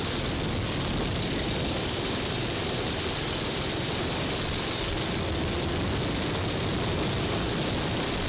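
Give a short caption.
Kart engine running hard at racing speed, heard loud and steady from a camera mounted on the kart, its pitch wavering as the throttle changes.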